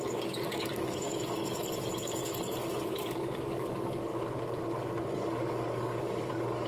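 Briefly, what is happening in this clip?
Electric spindle motor of a drilling machine running with a steady hum while a twist drill is fed into a metal workpiece, drilling a hole for a roll pin.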